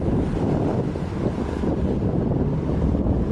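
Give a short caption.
Sportfishing boat's inboard engines running with water rushing in the wake and wind on the microphone.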